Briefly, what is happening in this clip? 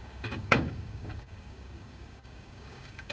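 Small metal clicks and knocks as a screwdriver and the mainspring retainer are worked against the hammer spring of a Marlin 1894 lever-action rifle.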